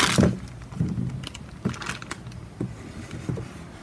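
Small plastic bag of beads crinkling as it is picked up and moved, the loudest rustle just after the start, followed by a few softer knocks and rustles as sheets of craft foam are handled on a table.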